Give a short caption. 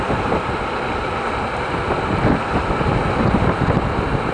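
Wind buffeting the microphone of a moving motorcycle, with the bike running underneath.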